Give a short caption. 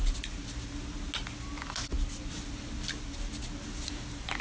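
Felt dauber of a distress stain bottle being dabbed and rubbed on journal paper, faint and scratchy.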